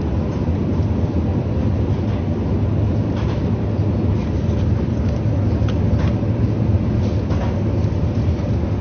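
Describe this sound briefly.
Steady low rumble of supermarket background noise from the refrigerated display cases and store machinery, with faint scattered clicks and knocks.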